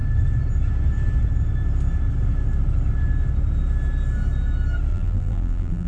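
Steady low rumble of a bus's engine and road noise heard from inside the moving bus, with a thin high whine over it that stops about five seconds in.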